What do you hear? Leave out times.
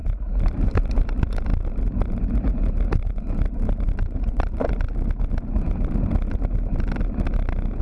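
Mountain bike riding fast over rough ground: wind rushing over the microphone, with a constant rattle and many small knocks from the bike and camera mount.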